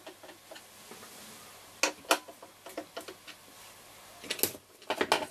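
Scattered clicks and knocks of a screwdriver and hands on a transistor radio's case as its case screws are tightened, with a denser cluster of knocks near the end.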